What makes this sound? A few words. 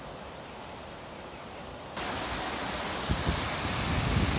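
rushing water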